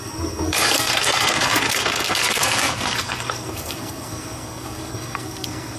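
Wooden spoon stirring thick, cheesy soup in an enamelled cast-iron pot. About half a second in, a dense run of crackling scrapes lasts roughly two and a half seconds, then the sound drops back to a few quiet ticks.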